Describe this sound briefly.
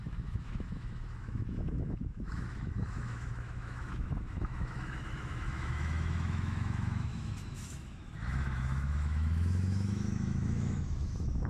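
Scania 143M 500's 14-litre V8 diesel running on the road, heard from a following car.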